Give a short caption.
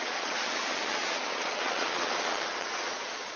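Small ocean waves breaking and washing up a sandy beach: a steady hiss of surf that swells louder with each breaking wave.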